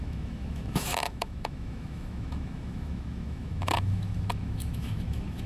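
Small grooming scissors snipping the hair around a Yorkie puppy's eyes: a quick cluster of snips about a second in, then two more single snips a little past the middle.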